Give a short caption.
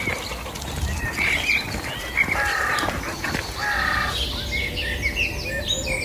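Small birds chirping and twittering over steady outdoor background noise.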